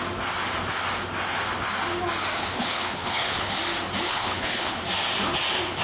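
C11 123 steam tank locomotive working its train slowly, chuffing in an even beat of about three exhaust beats a second.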